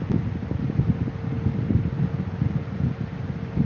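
Low, uneven crackly rustling close to the microphone, with a faint steady hum underneath.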